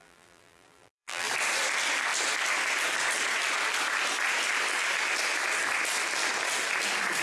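Audience applauding: dense, steady clapping that cuts in abruptly about a second in, after a short stretch of quiet room tone.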